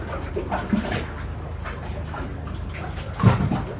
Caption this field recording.
This recording was made through a gap in the rocks, where the hollow spaces in between the rocks colour the sound. (zoom H4n internal mics)